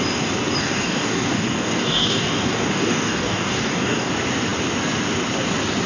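Steady outdoor street noise, a constant hiss-like rumble of surrounding traffic, with a few faint brief high tones about one and a half seconds in.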